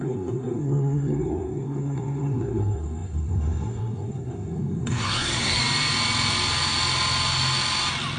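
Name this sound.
drone motors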